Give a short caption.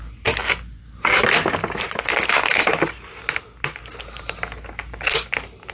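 Plastic packaging crinkling and rustling in irregular bursts, with scattered sharp clicks, as the twist ties holding an action figure in its plastic tray are cut and the figure is worked free.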